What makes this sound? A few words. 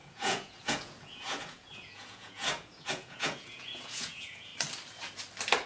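scorp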